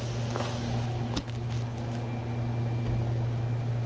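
A steady low machine hum with a few faint level tones above it, and a single sharp click about one and a half seconds in.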